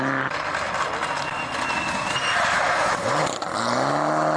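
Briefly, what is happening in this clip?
Rally cars taking a hairpin at speed: engines revving hard, the pitch climbing and dropping again and again through gear changes and braking. Tyres and loose gravel scrabble as the cars slide through the corner, cutting the inside and throwing up dust.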